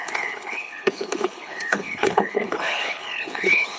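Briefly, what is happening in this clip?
Scattered sharp plastic clicks and knocks from prising the indicator cap off a Ford Fiesta ST wing mirror, its retaining clips being pushed out with a pen.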